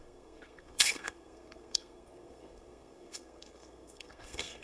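A person eating fried chicken off the bone close to the microphone. There is one loud bite about a second in, then quiet chewing with a small click, and another bite near the end.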